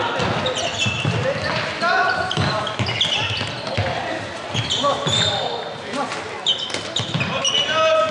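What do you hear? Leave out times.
Floorball game sounds in a large sports hall: players and spectators calling out, their voices echoing, with frequent sharp clacks of sticks and the plastic ball.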